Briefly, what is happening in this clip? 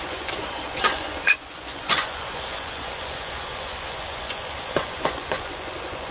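Water boiling in a metal kettle on a barrel wood stove, hissing with steam in two spells, with scattered sharp metal clinks and knocks from the kettle and stove.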